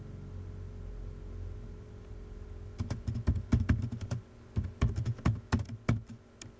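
Typing on a computer keyboard: an irregular run of sharp keystroke clicks that starts about halfway in, after a low rumble.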